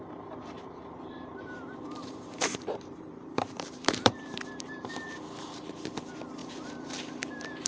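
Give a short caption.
Construction site sound: a steady low hum with irregular sharp knocks of hammering, a few of them loud, over birds chirping.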